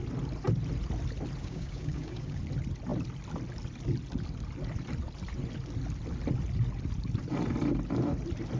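Wind buffeting the microphone over water rushing and slapping against an RS300 sailing dinghy's hull under way, with scattered short knocks.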